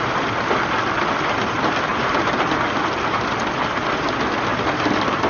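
Steady rain falling on a surface, an even hiss dotted with scattered drop ticks.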